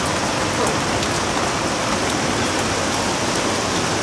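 A steady, even hiss with faint scattered ticks, of the kind that rain or a running fan or tap makes.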